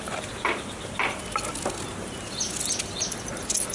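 Small kitchen knife cutting carrot on a wooden chopping board: a few scattered light clicks and taps as the blade goes through the carrot and meets the board.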